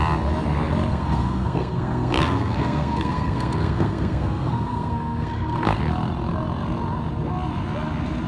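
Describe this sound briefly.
Several motocross dirt bikes riding the track, their engines revving up and down.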